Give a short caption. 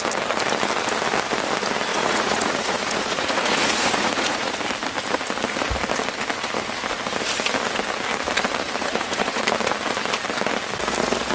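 Steady rain pattering, an even hiss of many small drops with scattered individual ticks.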